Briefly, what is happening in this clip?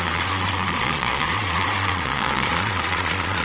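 Kubota DC-70 combine harvester running steadily under load while cutting and threshing rice: a constant engine hum under a broad mechanical noise from its working machinery.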